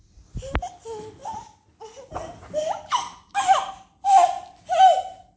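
An 11-month-old baby boy laughing and squealing in a string of short, high-pitched bursts that grow louder toward the end. A short bump sounds about a second in.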